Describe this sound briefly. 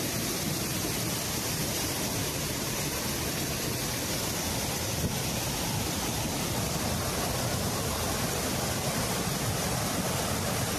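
Waterfall, its water rushing in a loud, steady, unbroken noise.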